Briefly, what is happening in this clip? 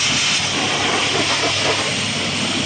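Hot-water steam pressure washer lance spraying a stainless steel table frame to strip thick grease: a loud, steady hiss of the jet, with a low steady hum underneath.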